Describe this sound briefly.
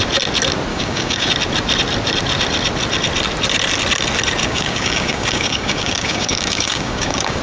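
Homemade simple electric motor: a wire coil spinning on paper-clip supports above a magnet. Its ends rattle in the clips as a fast, even buzz of clicks.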